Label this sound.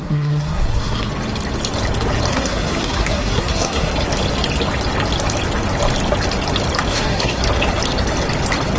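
water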